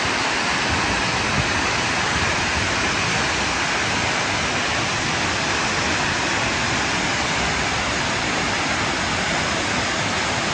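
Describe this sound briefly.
Large fan-shaped waterfall pouring over a cliff face: a steady, unbroken rush of falling water.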